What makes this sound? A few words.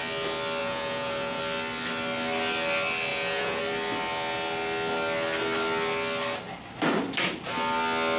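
dog clippers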